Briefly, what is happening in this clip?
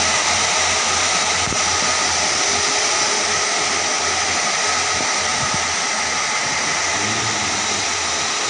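Heavy rain falling on a wet road and roadside foliage, making a steady hiss.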